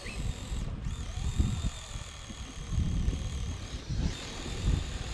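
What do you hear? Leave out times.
Electric RC cars running on grass, their motors whining up and down in pitch with the throttle, over a low rumble.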